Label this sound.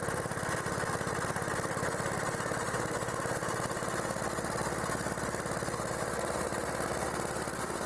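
lawnmower engine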